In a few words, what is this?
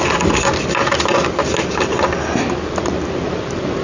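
wooden sticks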